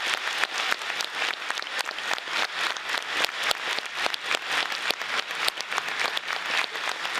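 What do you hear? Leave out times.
Theatre audience applauding steadily, dense clapping from many hands.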